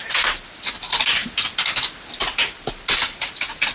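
Typing on a computer keyboard: a quick, irregular run of key clicks, about four or five a second.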